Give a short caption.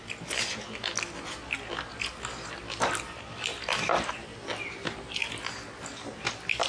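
Eating sounds from people eating rice and curry with their hands from steel plates.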